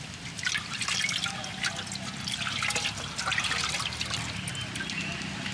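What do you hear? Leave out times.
Water splashing and dripping in a clay pot as hands grab fish in it and lift them out.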